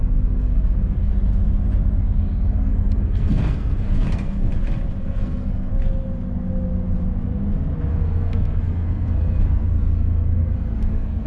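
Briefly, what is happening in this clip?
Alexander Dennis Enviro400 double-decker bus running, its engine hum and road noise shifting in pitch several times as it changes speed.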